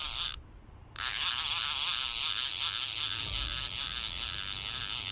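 Baitcasting reel cranked by hand, its gears giving a rhythmic whirring as line is wound in on a hooked fish, a small gar. The whirring breaks off briefly about a second in, then resumes.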